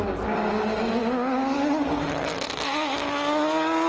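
Mazda 787B's R26B four-rotor rotary engine accelerating hard, its pitch climbing, with a short dip about three seconds in before it climbs again.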